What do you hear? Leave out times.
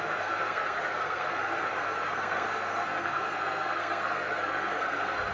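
CNC milling machine drilling into an induction-hardened lathe bedway: a steady machine hiss from the running spindle and the cutting drill.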